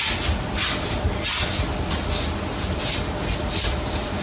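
A cat's paws on a wooden floor: a run of faint, soft scratchy steps, about one every half second to second.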